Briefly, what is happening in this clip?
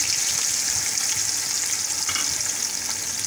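Chopped onions sizzling in hot oil with whole spices in a pot, stirred with a steel slotted spoon.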